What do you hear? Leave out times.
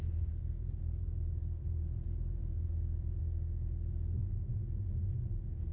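Vehicle driving: a steady low engine and road rumble.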